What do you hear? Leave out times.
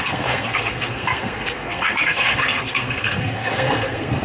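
Scattered light clicks and rustling from puppies being handled and scrabbling about in a wire cage.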